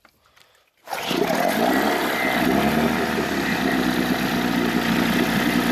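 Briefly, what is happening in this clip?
15 HP Force outboard, a Chrysler-derived two-cylinder two-stroke, started: two short bursts.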